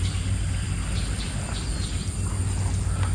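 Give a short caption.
Birds giving short, scattered chirps over a steady low rumble.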